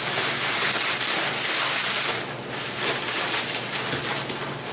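Cellophane and bubble-wrap packaging crinkling and rustling as hands pull it apart, loudest for about a second near the start, then softer rustling.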